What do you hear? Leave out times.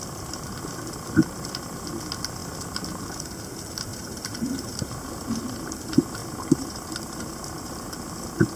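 Underwater ambience.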